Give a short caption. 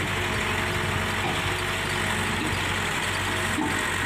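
Diesel engines of a Kato HD250 excavator and farm tractors running steadily, with a few sharp knocks as the excavator bucket dumps soil into a steel tractor trolley.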